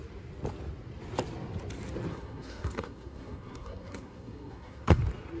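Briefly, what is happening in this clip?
Goods being rummaged through by hand in a bin: rustling of fabric and plastic with scattered knocks.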